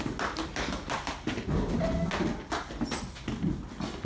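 Quick running footsteps on a hard tiled floor, a string of irregular taps several times a second.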